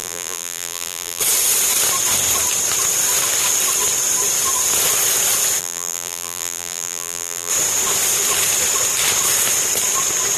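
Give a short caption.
Steady high-pitched insect buzz in the rainforest, with scattered rustles, crackles and snaps of leaves and stems in the undergrowth.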